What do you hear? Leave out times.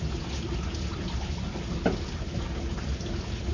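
Fluid from a Volvo double-decker bus engine draining steadily out onto the floor, a continuous running-water sound.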